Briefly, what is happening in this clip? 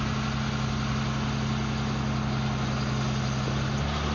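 A John Deere tractor's diesel engine pulling a plough through stubble, a steady low drone.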